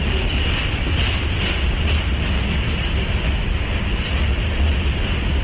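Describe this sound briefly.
Norfolk Southern ballast hopper cars rolling past close by: a loud, steady rumble of wheels on rail that runs on without a break.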